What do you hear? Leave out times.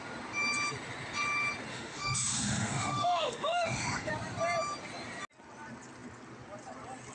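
A truck's reversing alarm beeping in a steady repeating pattern while the 12-wheeler is put in reverse, with men shouting over it and a hiss or two.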